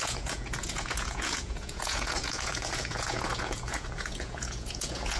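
Packaging crinkling and rustling as it is pulled open and unwrapped by hand, with irregular crackles and a few brief tearing sounds.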